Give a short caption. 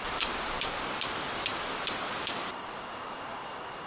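Six sharp, evenly spaced strikes of a fire-starting striker throwing sparks onto a dry-grass tinder bundle, over a steady outdoor background hiss.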